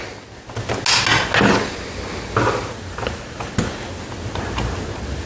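Flathead screwdriver working a long screw out of a hedge trimmer's plastic housing: three sharp clicks about half a second in, then faint scattered ticks and scrapes.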